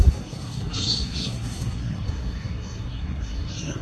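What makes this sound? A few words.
electric unicycle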